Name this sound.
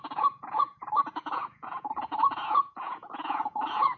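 waterhen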